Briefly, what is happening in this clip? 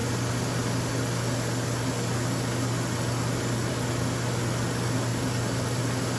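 Airbrush painting equipment running: a steady motor hum under an even hiss of air.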